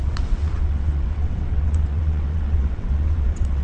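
Steady low hum and rumble of the recording's background noise, with a faint click about a third of a second in and another about two seconds in.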